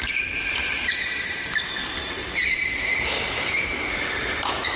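Basketball shoes squeaking on a sports-hall floor in long high squeals that shift pitch, with a few sharp knocks of the ball on the rim and floor.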